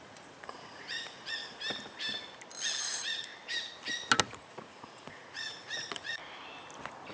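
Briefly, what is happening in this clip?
Birds chirping in short, repeated high calls.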